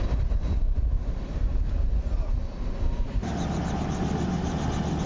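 Wind buffeting the microphone on an open airfield, a low rumble that swells and dips. About three and a half seconds in it gives way suddenly to a steady, even hum of distant engines with a faint held tone.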